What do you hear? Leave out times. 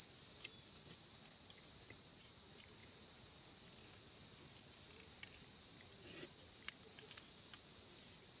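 Steady, high-pitched insect chorus, an unbroken shrill drone.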